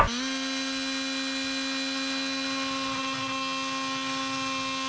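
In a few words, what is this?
rotary tool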